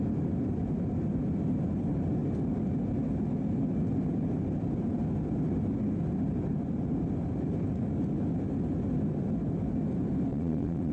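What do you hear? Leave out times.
Steady low rumble of a jet airliner's cabin during the climb after takeoff: engine and airflow noise heard from a window seat over the wing, even and unchanging.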